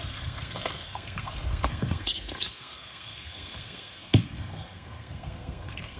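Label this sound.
pouring water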